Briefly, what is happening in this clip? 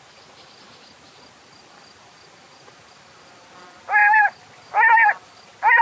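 Common quail calling.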